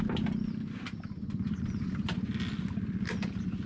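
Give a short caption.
A small engine running steadily.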